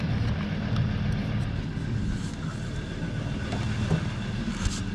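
Vehicle engine idling nearby: a steady low rumble with an even hum, with a few light clicks of handling near the start and near the end.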